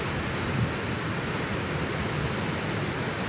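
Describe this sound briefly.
Ocean surf: waves breaking and whitewater washing in, heard as a steady, even rush of noise with no distinct single crashes.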